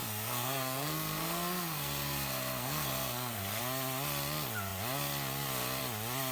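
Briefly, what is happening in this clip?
Chainsaw cutting through logs.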